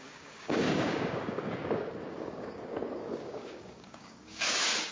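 An Argento carbon firework rocket bursts overhead with a sudden loud bang about a second in, followed by a long rolling echo with a few crackles. Near the end a short, loud whoosh: the next rocket launching.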